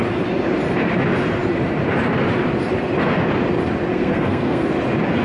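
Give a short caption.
Double-stack intermodal well cars of a freight train rolling past.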